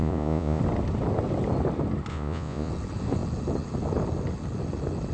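Wind buffeting the microphone while riding a bicycle: a loud, steady low rush with no other clear sound.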